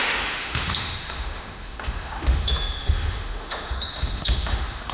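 Table tennis rally: the celluloid-type ball clicking sharply off the bats and table, a hit every half second to a second, with low thumps and shuffles of the players' feet on the sports-hall floor between the strokes.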